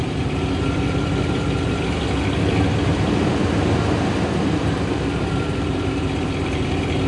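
A 1995 Chevy Silverado C2500's 5.7-litre throttle-body-injected V8 idling steadily.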